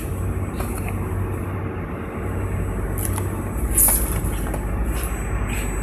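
Tamper-evident labeling machine running: a steady low hum from its motors and conveyor, with a few light clicks and a short hiss about three and a half seconds in.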